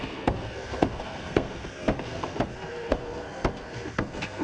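Skateboard wheels rolling and carving on the wooden surface of a backyard bowl, a steady rumble broken by many sharp clacks and knocks.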